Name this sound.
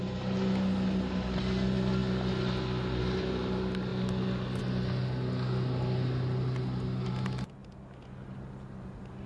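outboard motor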